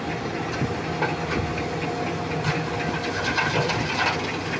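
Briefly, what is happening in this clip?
Heavy machine's diesel engine idling with a steady low hum and a quick, regular ticking, heard from inside the cab.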